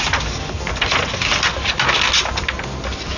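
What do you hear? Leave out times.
Rolled paper being unrolled and handled, rustling and crinkling in short irregular bursts.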